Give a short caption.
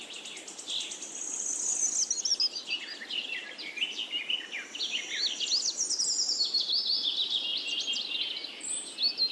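Birds singing and calling.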